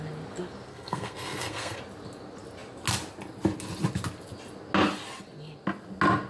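Kitchen knife cutting through raw chicken breast and knocking on the cutting board, a soft scraping at first and then about six sharp knocks in the second half, the loudest a little after four and a half seconds in.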